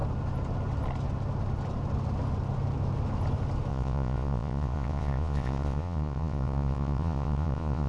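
Steady low drone of a tractor-trailer's diesel engine and its tyres on a wet highway, heard from inside the cab while cruising.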